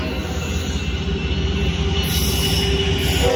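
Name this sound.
freight train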